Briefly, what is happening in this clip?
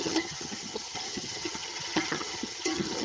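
Chicken feet frying in oil in an aluminium pot, sizzling, while a metal spoon stirs them and clinks repeatedly against the pot.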